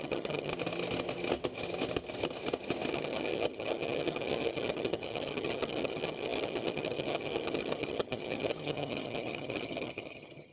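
Cuisinart glass-jar blender motor running at speed, with a pair of plastic sunglasses clattering against the blades and jar in a rapid stream of hard knocks. The motor stops near the end and the noise dies away quickly.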